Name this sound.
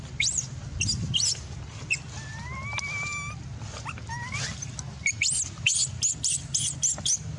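monkey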